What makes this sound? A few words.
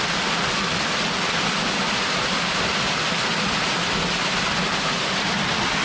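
waterfall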